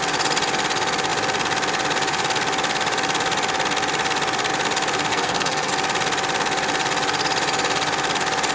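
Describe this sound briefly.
Super 8 film projector running, a steady mechanical whirr and clatter with a constant hum-like tone.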